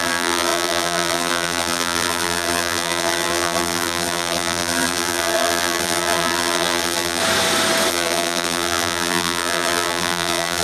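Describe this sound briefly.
Shark upright vacuum cleaner running steadily while pushed back and forth over carpet, its motor whine dropping in and out.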